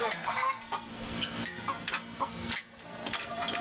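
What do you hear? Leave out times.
Chickens clucking, with short calls throughout, over repeated sharp clicks and knocks of the chain-link gate's latch and frame as a dairy goat noses at it, trying to let herself out.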